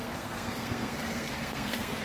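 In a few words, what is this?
traffic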